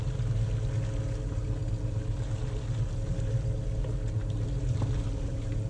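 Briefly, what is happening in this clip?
Fishing boat's engine running steadily with a constant low hum.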